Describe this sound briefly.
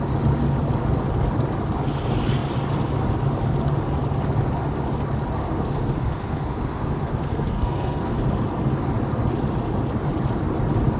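Steady low rumble of tyre and road noise inside a small car driving on a wet motorway, with rain hitting the windscreen.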